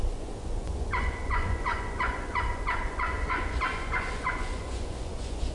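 Wild turkey calling: a series of about ten short, evenly spaced notes, roughly three a second, lasting about three and a half seconds.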